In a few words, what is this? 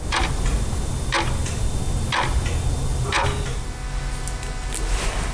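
clock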